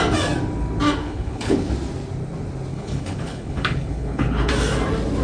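Scattered soft clicks and knocks inside an Otis Gen2 lift car, the strongest about three-quarters of the way through, over a low steady hum.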